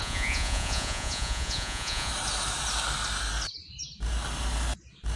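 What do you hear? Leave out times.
Small birds chirping and calling over a steady outdoor background hiss, broken into short stretches by a dozen or so abrupt cuts where the sound drops out.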